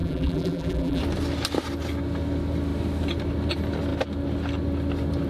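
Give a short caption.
A car's engine idling, heard from inside the cabin as a steady low hum, with a few light clicks of food and packaging being handled.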